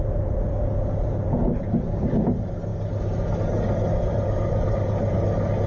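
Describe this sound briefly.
A steady low hum while a hose fills a window cleaner's van-mounted water tank.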